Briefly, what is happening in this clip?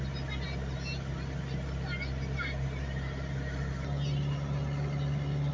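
Passenger van driving on a highway, heard from inside the cabin.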